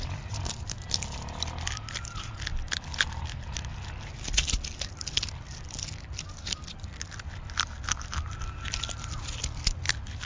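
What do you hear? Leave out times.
Something small and dry, picked from the forest floor at the foot of a pine tree, rubbed and crumbled between fingertips right at a condenser microphone for ASMR: dense, irregular crisp crackles and crunches.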